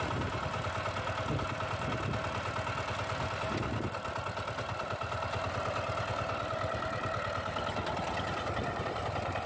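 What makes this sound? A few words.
diesel engine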